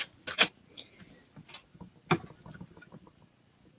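A large sheet of lined notebook paper being flipped over and smoothed flat on a table: a few brief rustles and taps, about half a second in and again past two seconds, with very quiet gaps between.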